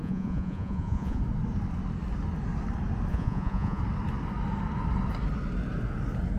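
Steady low road-traffic rumble, with a car's tyre noise building as it approaches along the road and passing close near the end.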